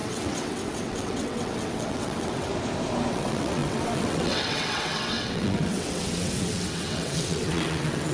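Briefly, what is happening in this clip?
Circumvesuviana electric commuter trains in a station.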